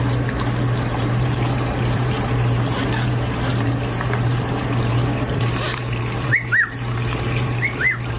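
Water trickling from a toy bird-bath faucet onto a bathing parrot, over a steady low hum. Near the end the amazon parrot gives four short falling chirps in two pairs.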